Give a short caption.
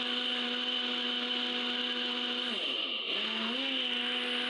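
Electric juicer-blender motor running hard while churning chilled malai (milk cream) with cold water to split out butter.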